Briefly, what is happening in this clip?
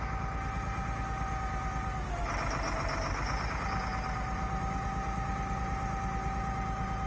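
Sterling L7500 grapple truck's diesel engine running steadily with a steady whine from its hydraulic system while the Prentice knuckle-boom loader is worked.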